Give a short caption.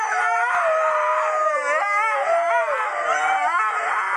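Huskies howling in long, wavering howls that glide up and down in pitch.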